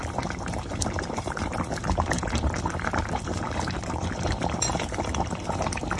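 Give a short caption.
Chicken rezala curry simmering in an open pan, its gravy bubbling steadily with many small pops.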